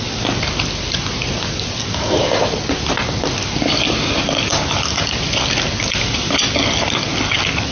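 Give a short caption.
A person chewing and biting food, faint: scattered small wet mouth clicks with occasional soft crunches.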